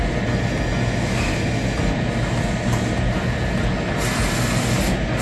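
Roland SOLJET Pro III XC-540MT wide-format printer/cutter running a nozzle test print: a steady machine hum as the print-head carriage travels across the platen, with a high hiss coming in about four seconds in.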